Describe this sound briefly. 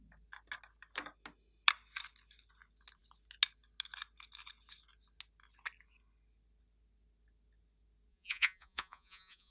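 Small plastic toy containers shaped like ice-cream bars being handled and pulled open: scattered sharp plastic clicks, taps and snaps, some in quick clusters.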